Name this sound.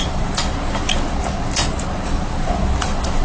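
spoon and bowl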